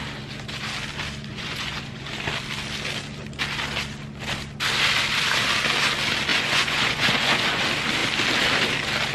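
Tissue paper and paperboard packaging being handled and unfolded: crinkling and rustling, with scattered crackles, getting louder and denser about five seconds in.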